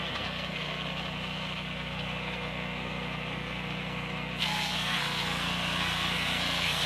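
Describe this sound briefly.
Lucas Mill swing-blade portable sawmill running steadily, its engine driving the circular blade through a log lengthwise to flatten the top.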